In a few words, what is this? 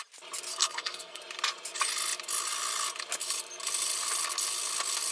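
rotary tool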